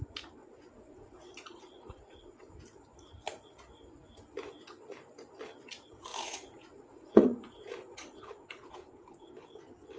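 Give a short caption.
A person eating rice and curry by hand from a steel plate: soft squelches and clicks from fingers working the food, and chewing.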